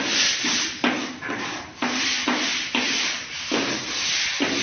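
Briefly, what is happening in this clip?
Hand sanding of a plaster ceiling.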